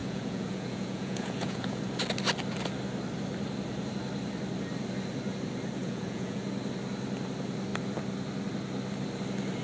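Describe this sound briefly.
Komatsu PC400 excavator's diesel engine running with a steady hum, with a few short clicks.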